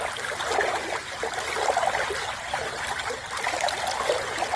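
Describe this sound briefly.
Shallow river flowing over a riffle and around a fallen log: a steady sound of running water.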